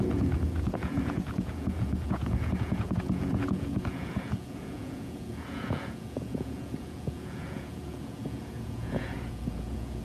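Low steady hum from a television playing a VHS tape's silent warning screen, with a dense run of sharp clicks and taps over the first four seconds, then a few soft hissy puffs.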